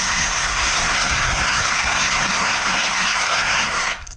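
Steady rushing of running brook water, cutting off abruptly about four seconds in.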